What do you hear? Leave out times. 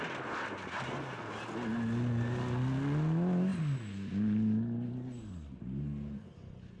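Rally car engines driven hard, the revs climbing and dropping again and again through gear changes and lifts off the throttle, with tyre noise on the road surface.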